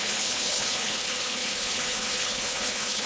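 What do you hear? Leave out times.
Beef pieces sizzling steadily in hot oil in a frying pan, an even frying hiss, with a steady machine hum underneath.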